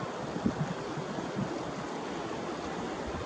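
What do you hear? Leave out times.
Shallow mountain river rushing over rocks: a steady rush of white water, with a few soft low thumps now and then.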